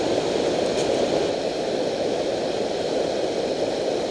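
Steady rushing of river water pouring over a low dam.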